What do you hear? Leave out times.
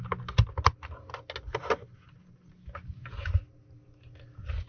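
Hard plastic of a G.I. Joe Retro Cobra HISS toy tank clicking and knocking as it is handled, the canopy closed over the driver figure and the tank picked up and turned over; irregular light clicks.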